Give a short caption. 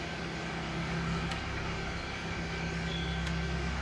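Okuma MB-5000H horizontal machining center running with a steady mechanical hum and a few clicks from its moving parts.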